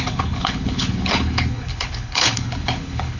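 Irregular clicks and crackles of hard plastic blister packaging being handled, with one sharper, louder click about two and a half seconds in.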